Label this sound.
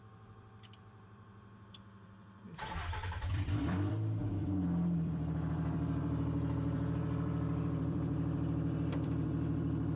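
truck engine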